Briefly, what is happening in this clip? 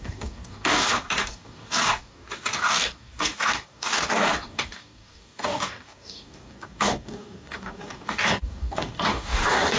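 A steel trowel scraping and spreading render over a brick arch, in short, irregular strokes with pauses between them.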